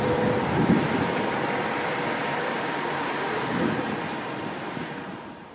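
Jet aircraft engines: a steady rushing roar that slowly eases, then falls away sharply near the end.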